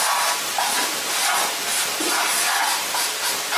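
Marker pen rubbing across a whiteboard in a quick series of short strokes as an equation is written out.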